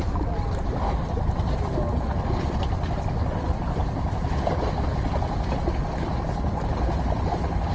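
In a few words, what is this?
boat engine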